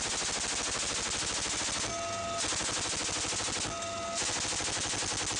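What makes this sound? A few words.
machine gun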